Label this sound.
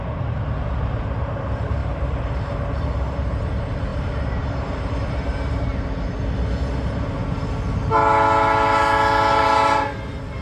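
train horn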